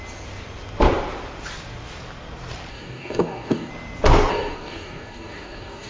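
Two heavy thunks from a Toyota Glanza hatchback's bodywork, about half a second in and again some three seconds later, with two light knocks between them; the first is the front door being shut.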